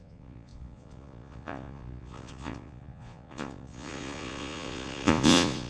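Handling noises as a plastic ignition power module is fitted on a gas grill's sheet-metal cabinet panel: scattered knocks and clicks with some rubbing, then a louder knock and scrape a little after five seconds in.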